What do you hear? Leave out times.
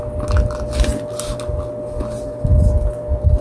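A square sheet of origami paper being folded and creased by hand: scattered soft crinkles, taps and rustles, over a faint steady hum.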